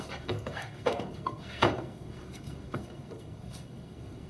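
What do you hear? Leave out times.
Small metal clicks, scrapes and rattles of a hand tool working the wire retaining ring and its spring off an LG washer's rubber door boot seal.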